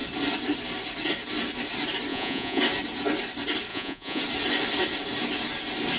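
Choppy static hiss from a ghost-hunting communication app playing on a phone, a steady rasping noise that keeps fluttering, with a brief dropout about halfway through.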